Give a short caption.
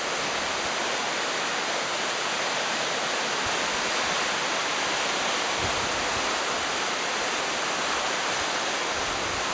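Steady rushing of the Gave river's current flowing below the bridge, with a few brief low thumps at intervals.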